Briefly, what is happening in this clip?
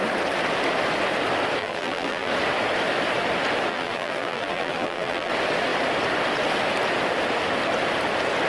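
Small river flowing: a steady rush of water with no change.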